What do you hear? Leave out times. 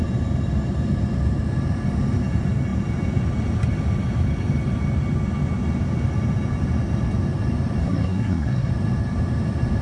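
Jet airliner cabin noise at a window seat over the wing: a steady, loud low rumble of engines and rushing air, with a faint high steady whine above it.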